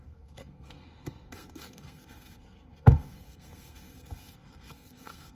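Blue shop towel rubbed over the aluminium skin of a motorcycle muffler during wet sanding, a faint scuffing with small clicks. A single sharp knock about two and a half seconds in.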